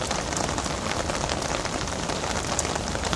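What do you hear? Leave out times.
Pouring rain.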